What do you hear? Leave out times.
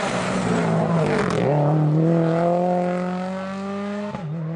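Rally cars driven flat out one after another, their engines climbing in pitch through each gear with short drops at the upshifts.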